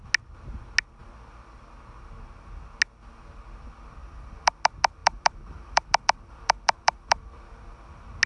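iPhone on-screen keyboard key clicks as an address is typed and corrected. Single clicks are spaced apart at first, followed by quick runs of several clicks in a row past the middle, then a few more single clicks near the end.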